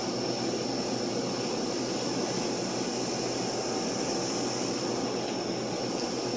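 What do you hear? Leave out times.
Steady hum of air-conditioning equipment running.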